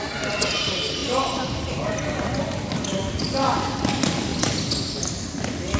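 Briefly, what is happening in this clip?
Indoor basketball game in a gym hall: a basketball bouncing on the hardwood floor, with players' and spectators' voices echoing in the large room.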